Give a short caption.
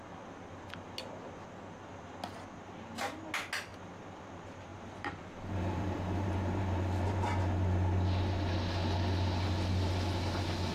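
A few clicks and knocks.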